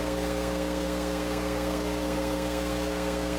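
Steady electrical hum of several even tones under a constant hiss, the background noise of an old 1980s recording's soundtrack.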